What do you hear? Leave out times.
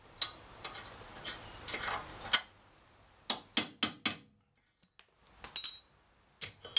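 Hammer striking a transfer punch against a steel backup plate bolted to a truck's hitch frame, marking where the holes will be drilled: sharp metallic taps, a few at a time in short runs of about four.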